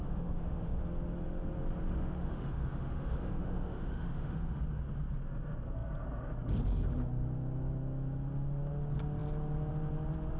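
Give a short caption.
Car engine heard from inside the cabin under hard acceleration on a track lap, its pitch climbing steadily.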